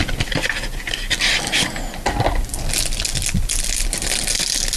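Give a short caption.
Light clicks of cards and card sleeves being handled.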